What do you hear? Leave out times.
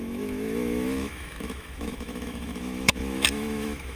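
KTM 250 XC two-stroke dirt bike engine revving up and down through the throttle changes of a tight woods trail.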